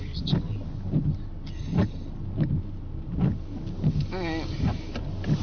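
Inside a car's cabin: the engine's low, steady idle hum, with a soft tick repeating a little faster than once a second.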